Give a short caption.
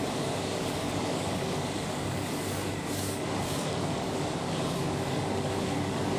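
Machinery of a wood sawdust block production line running.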